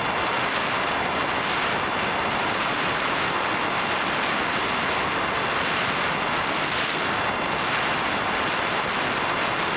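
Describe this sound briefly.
Steady in-flight noise from a flying-wing RC plane carrying the camera: wind rushing over the airframe and microphone, mixed with a faint continuous whine from the propeller motor.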